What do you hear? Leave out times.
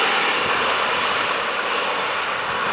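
Two-car regional railcar passing close by on the tracks.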